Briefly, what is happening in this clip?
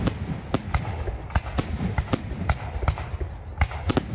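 Fireworks display.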